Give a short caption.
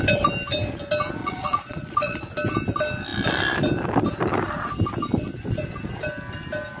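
Bells on a herd of grazing cows ringing and clanking irregularly as the cattle walk up.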